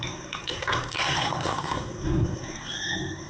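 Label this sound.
pouring liquid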